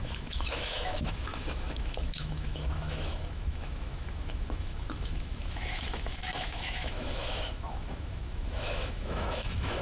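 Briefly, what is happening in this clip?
Close-up eating of dumpling rice cake soup: soft chewing and small clicks of wooden chopsticks and spoon.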